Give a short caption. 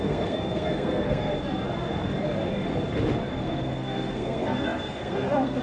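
Wooden roller coaster train rolling slowly through the brake section into the station.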